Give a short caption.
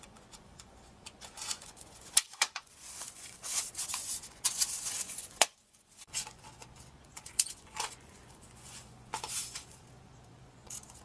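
Scissors snipping thin metal roof flashing.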